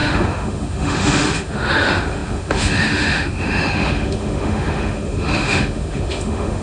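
A man breathing heavily through the nose and mouth, about one loud breath a second, winded from a set of floor exercises.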